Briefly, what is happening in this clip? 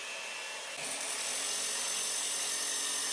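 Handheld electric mixer running, its beaters whirring through thick pumpkin cake batter.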